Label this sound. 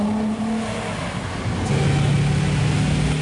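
car engine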